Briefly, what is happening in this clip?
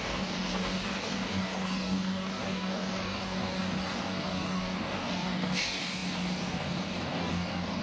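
Komatsu D68ESS crawler bulldozer's diesel engine running steadily while the machine pushes soil with its blade.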